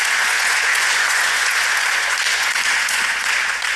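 Audience applauding, faint, with a dense patter of claps that begins to die away near the end.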